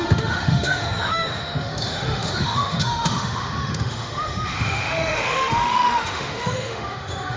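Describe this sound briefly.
Basketball game on a hardwood gym court: a ball bouncing as players dribble, sneakers squeaking in short chirps, and players and spectators calling out, all echoing in a large hall.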